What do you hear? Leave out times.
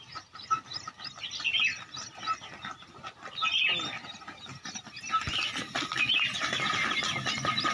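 A pair of bullocks hauling a hay-laden cart along an asphalt road: a stream of hoof clops and the cart rolling.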